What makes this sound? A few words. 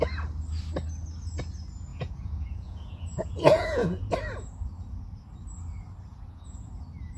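crow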